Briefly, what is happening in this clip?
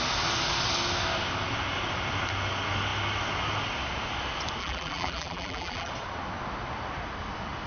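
1905 BC Electric interurban car running away along the track, its motors and wheels on the rails making a steady rumble with a low hum.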